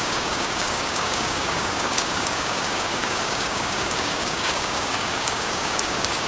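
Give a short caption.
Steady rain: an even hiss with scattered sharp ticks of single drops striking.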